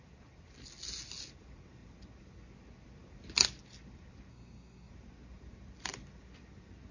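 Small plastic bags of diamond-painting drills being handled: a brief crinkle about half a second in, then two sharp clicks about three and a half and six seconds in, the first one the loudest.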